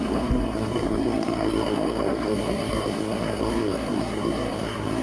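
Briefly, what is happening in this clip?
Yamaha YZ dirt bike engine running while being ridden.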